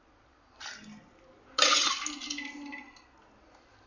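Wet soaked lentils and rice sliding and being scraped from a steel bowl into a steel mixer-grinder jar, with light metallic clinks of steel on steel. The louder clink comes just under two seconds in.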